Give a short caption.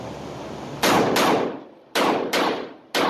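A string of revolver shots from a Rock Island Armory AL3.1 .357 Magnum, in three quick groups with echo off the range walls. The first two shots are louder full-power .357 Magnum rounds and the rest are milder .38 Special loads. Before the shots there is a steady hiss of range ventilation.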